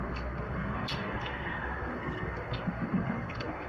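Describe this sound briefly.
Eating sounds.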